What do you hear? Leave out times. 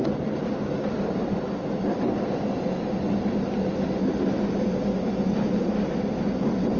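KiHa 40 series diesel railcar heard from inside the cabin: the engine running and the wheels rolling on the rails, with single rail-joint clicks that come further and further apart.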